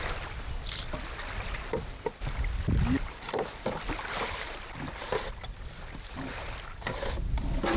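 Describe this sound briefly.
Peeled wooden poles knocking and scraping against a loaded canoe as they are pulled off it: a few separate wooden knocks.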